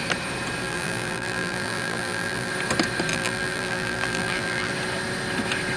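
Small clicks of a light aircraft's cockpit radio knobs and frequency-swap button being worked, over a steady hum with faint thin whining tones from the powered-up panel; the engine is not yet running.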